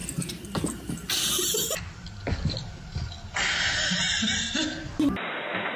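A person laughing in breathy bursts, once about a second in and again, longer, a little past the middle.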